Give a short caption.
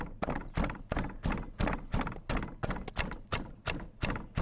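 Knife chopping on a cutting board.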